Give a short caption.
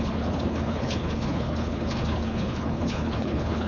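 Tractor engine running steadily under load while powering a small square hay baler.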